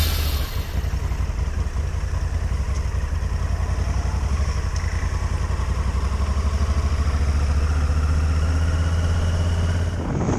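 Motorcycle engine running at low speed, heard from on the bike as a steady, low, rapidly pulsing exhaust note.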